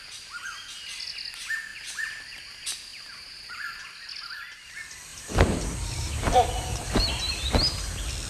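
Small birds chirping faintly in short, repeated high notes. About five seconds in, this gives way to a low outdoor rumble broken by a few sharp knocks and short calls.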